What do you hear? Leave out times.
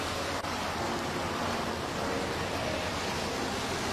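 A fast-flowing river rushing steadily.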